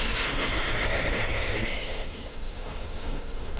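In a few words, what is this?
firework battery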